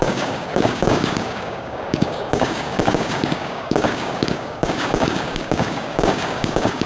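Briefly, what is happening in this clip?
Consumer fireworks cake from the Z39 collection firing shot after shot: shells launching and bursting.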